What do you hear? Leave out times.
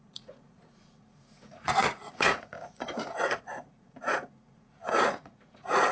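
Handling of a StarTech dual mSATA adapter card as a SATA-to-USB bridge board is pushed onto its SATA connector and the card is set down on a wooden desk. It starts with a few small clicks.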